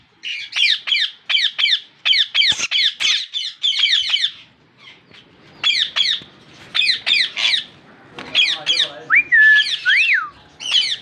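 Indian ringneck parakeets giving harsh squawks in quick runs of two to four calls, run after run, with a brief lull around the middle. A clear rising-and-falling whistle sounds about nine and a half seconds in.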